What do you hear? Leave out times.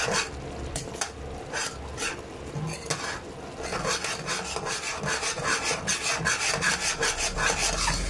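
A utensil stirring and scraping around a pot of sauce, in quick repeated strokes with a few short pauses. The sauce is being thickened with a cornstarch slurry and is stirred constantly until it thickens.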